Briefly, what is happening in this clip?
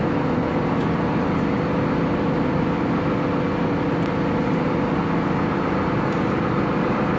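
Steady city background noise: a machinery drone holding a few fixed pitches over distant traffic.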